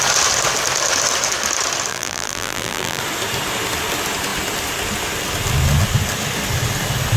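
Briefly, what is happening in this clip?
Model train running on its track.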